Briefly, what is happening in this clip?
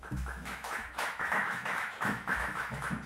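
Scattered light clapping from a few people and irregular footsteps and knocks on a wooden stage floor.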